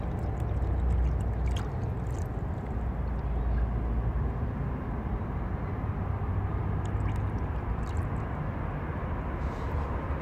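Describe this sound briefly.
Diesel fuel from the fuel filter housing trickling and dripping as it is strained through a cloth, faint small drips and splashes over a steady low rumble.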